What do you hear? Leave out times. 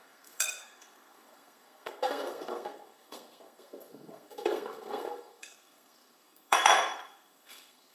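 Glass bowls knocking and clinking against a stone countertop and fruit pieces tipped into a plastic blender jug.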